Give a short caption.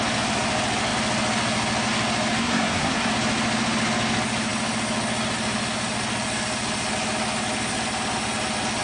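Sawmill bandsaw machinery running steadily: a loud, constant engine-like hum that does not change.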